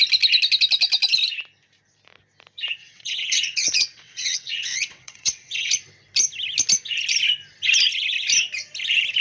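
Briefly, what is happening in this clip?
Several budgerigars chirping and warbling in a rapid, high-pitched chatter, broken by short pauses.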